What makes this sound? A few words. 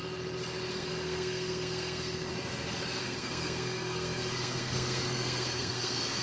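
tractor engine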